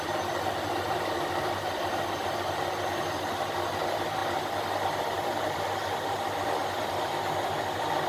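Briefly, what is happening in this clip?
1988 Miele WS 5406 commercial front-loading washing machine running with water in the drum: a steady mechanical hum with several held tones over a noisy rush. No start, stop or change in pace.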